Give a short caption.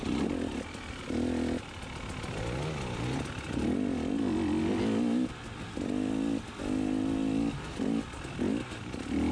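2019 KTM 300 XC-W TPI's fuel-injected two-stroke single-cylinder engine being ridden on a dirt trail, its pitch rising and falling over and over as the throttle is worked, with several short drops where the throttle is closed.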